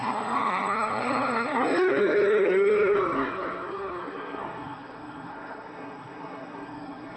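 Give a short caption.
Telemaster 40 RC model airplane's motor throttling up for takeoff.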